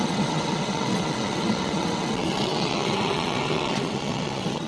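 Shop vac running steadily, drawing air through a perforated 3D-printed vacuum table that holds a newspaper flat. A higher hiss joins in for a couple of seconds partway through.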